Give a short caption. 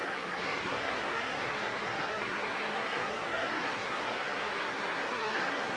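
Ocean surf breaking, a steady even wash of noise.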